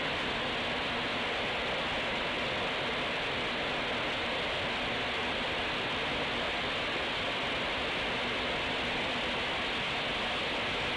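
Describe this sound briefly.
Maize flour mill machinery running: a loud, steady, even roar that does not let up.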